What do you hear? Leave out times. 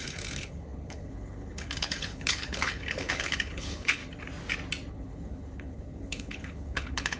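Diecast model cars handled in the hand: scattered small clicks and ticks, singly and in quick clusters, as metal and plastic parts are moved.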